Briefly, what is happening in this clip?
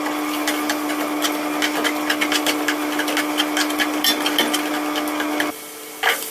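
Food sautéing in a pan, the sizzle broken by the clicks and scrapes of a utensil stirring against the pan.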